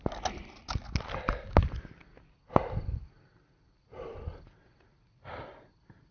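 Handling noise from a phone camera being moved about: a run of knocks, clicks and rubbing, then two short breathy puffs near the end.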